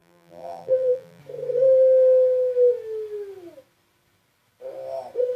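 A puter pelung dove, a domestic collared dove kept for its long drawn-out coo, cooing in its cage: a few short stuttering notes about half a second in, then one long held coo that falls in pitch at its end. After a second's pause the next phrase starts with its short notes near the end.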